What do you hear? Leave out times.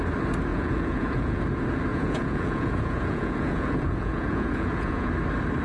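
Car driving at highway speed: steady tyre and engine noise.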